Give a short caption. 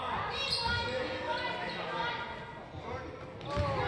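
Basketball game in a gym: the ball bouncing on the hardwood court, with shouts from players and spectators echoing in the hall.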